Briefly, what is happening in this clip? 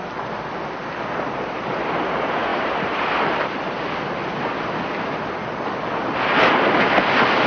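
Small waves breaking and washing up a sandy beach, the surf swelling and fading in surges.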